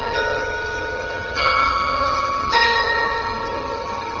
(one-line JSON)
{"title": "Marketplace in Tübingen - Tübingen Marketplace and Town Hall Glockenspiel", "date": "2019-09-17 12:00:00", "description": "Marktplatz in Tübingen (ohne Wochenmarkt): Stimmen von Einheimischen und Touristen, Brunnen, Rathaus-Glockenspiel, Glocken verschiedener Kirchen in der Nähe.\nMarketplace in Tübingen (without weekly market): Voices of locals and tourists, fountains, town hall glockenspiel, bells of various churches nearby.", "latitude": "48.52", "longitude": "9.05", "altitude": "339", "timezone": "Europe/Berlin"}